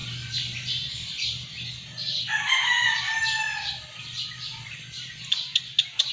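A loud animal call, a single pitched call about a second and a half long starting about two and a half seconds in, over a steady low hum. A quick run of sharp clicks follows near the end.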